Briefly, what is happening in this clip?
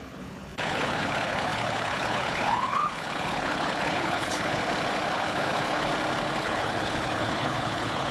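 Loud steady noise of a fire engine close by.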